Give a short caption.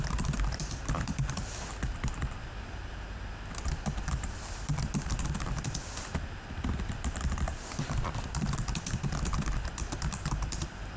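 Typing on a computer keyboard: quick runs of key clicks broken by short pauses.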